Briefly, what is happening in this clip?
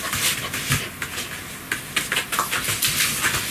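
A Pembroke Welsh corgi with degenerative myelopathy walking on floor mats without its wheelchair, panting, its paws scuffing and tapping irregularly on the floor.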